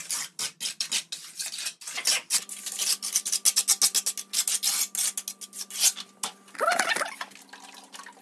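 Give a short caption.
Concrete being worked by hand.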